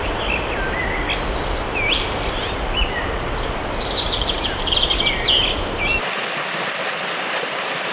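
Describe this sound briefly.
Forest ambience: many small birds chirping and singing over a steady background hiss.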